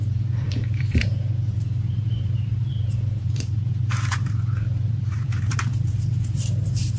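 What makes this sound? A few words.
paper rustling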